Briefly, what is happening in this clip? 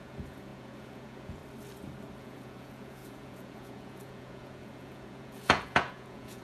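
Barley dough being pulled from a glass mixing bowl and shaped by hand, faint and soft over a steady low hum.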